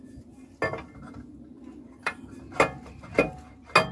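Rover 75 brake disc with built-in handbrake drum clanking against the hub and handbrake shoes as it is pushed on: five sharp, ringing metallic knocks, one about a second in, then four about half a second apart. The drum won't go on because the shoes need readjusting.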